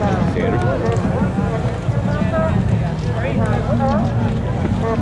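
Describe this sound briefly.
Spectators chattering and calling out beside a ski race course over a steady low hum.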